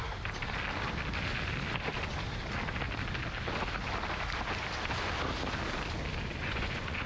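Wind buffeting a helmet-mounted camera's microphone at high speed, over the steady rumble and rapid rattling clicks of a mountain bike rolling fast down a rough dirt trail.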